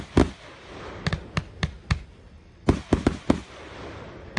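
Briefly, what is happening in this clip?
Aerial fireworks going off.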